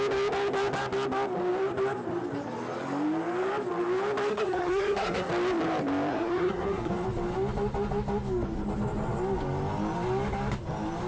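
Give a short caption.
Nissan R32 GT-R's built, turbocharged RB32 straight-six running hard, its revs climbing, holding and dropping again and again as the throttle is worked.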